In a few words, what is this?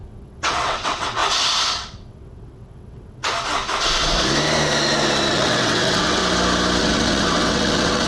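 car engine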